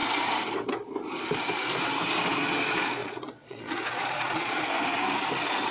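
Piko HO-scale BR 80 model steam locomotive running on track: a steady whirr from its small electric motor and gear drive, with wheel noise on the rails, briefly dropping out about three and a half seconds in. Freshly serviced, it runs smoothly.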